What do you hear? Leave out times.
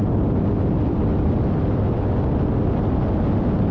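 Light single-engine propeller airplane in flight, its engine and propeller making a loud, steady drone with a low hum mixed with rushing air.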